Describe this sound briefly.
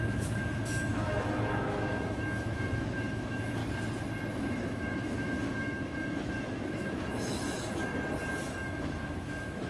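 Freight train of autorack cars rolling past.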